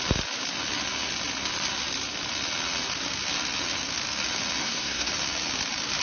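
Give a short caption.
Robotic laser welding head working the seam between a screw conveyor's spiral flight and its shaft.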